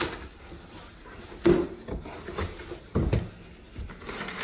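Cardboard shipping box being opened by hand: a few knocks of cardboard flaps, the sharpest about one and a half seconds in, with faint rustling of packing paper between them.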